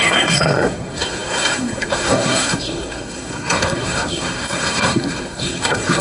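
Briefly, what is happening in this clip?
A socket wrench and loose metal parts clicking, knocking and clinking under a car as the bolts of a broken lower engine mount are undone.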